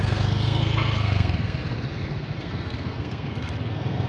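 A motor vehicle passing on the road close by, its engine drone fading away about one and a half seconds in and leaving steady outdoor background noise.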